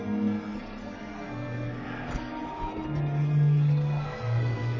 Supamolli, Jessnerstraße - Vorraum Supamolli, Jessnerstraße
Berlin, Germany, 7 December 2008, 02:57